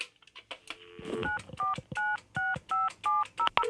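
Touch-tone telephone keypad dialing: a few sharp clicks, a short low tone, then about eight two-tone keypad beeps at roughly three a second.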